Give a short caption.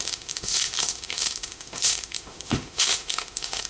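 A trading-card pack wrapper being torn open and crinkled: irregular crackling and rustling, with several louder, sharper rips.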